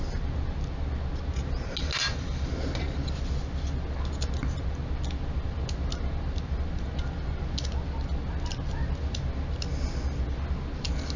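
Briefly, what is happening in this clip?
Small metal clicks and ticks from handling the brass cylinder of an American Lock 1100 series padlock with tweezers and a thin rod during reassembly.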